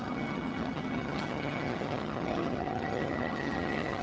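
A wooden roller coaster's Philadelphia Toboggan Coasters train rolling out of the station, its wheels running steadily along the track.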